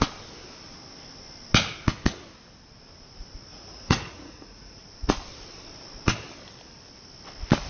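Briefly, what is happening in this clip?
Fireworks launching shots one after another.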